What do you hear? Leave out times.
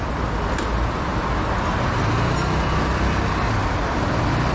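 Steady road and traffic noise with a low rumble, heard while riding a motor scooter through city traffic.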